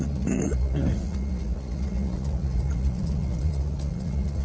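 Jet airliner cabin noise while taxiing: a steady low rumble with a constant hum. Two brief rustling knocks come about half a second and a second in.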